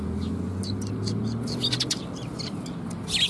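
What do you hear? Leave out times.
Eurasian tree sparrows chirping: scattered short, sharp chirps, a few louder ones in quick clusters.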